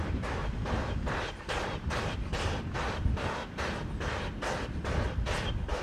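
SY-class 2-8-2 steam locomotive chuffing steadily as it approaches, its exhaust beats coming at about four a second over a deep rumble.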